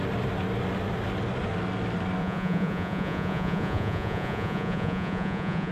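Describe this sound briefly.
1979 Scorpion Whip TKX 440 snowmobile's two-stroke Cuyuna 440 engine running under way.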